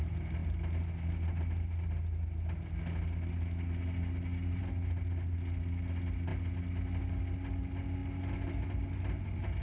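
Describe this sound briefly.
Dirt-track stock car's engine running, heard inside the cockpit as a loud, steady low drone.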